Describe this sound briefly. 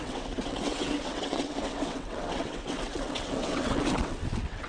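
Wind rushing over the microphone of a mountain bike riding downhill on a dirt singletrack, with the tyres rolling over the dirt and the bike rattling and clicking over bumps.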